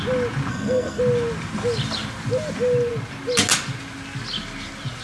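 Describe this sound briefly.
A bird's low cooing call repeated in short phrases, with small birds chirping faintly.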